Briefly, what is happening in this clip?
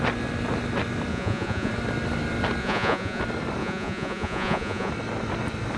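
Yamaha 150cc motorcycle engine running steadily at road speed, heard from the bike with wind noise on the microphone.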